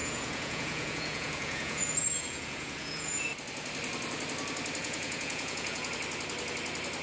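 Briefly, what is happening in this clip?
A train's diesel engine running steadily at idle beside the platform, with a fast, even throb.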